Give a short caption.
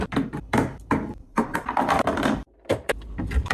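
Plastic fridge drawers and storage containers being handled.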